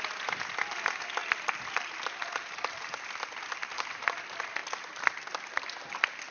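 Audience applauding in a theatre, a dense patter of clapping that slowly fades toward the end.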